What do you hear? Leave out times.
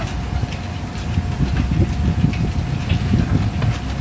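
Low rumble of wind on the microphone.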